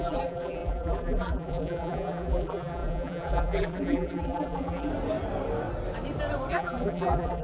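Indistinct chatter of many people talking at once, overlapping voices with no single speaker standing out, over a steady low rumble.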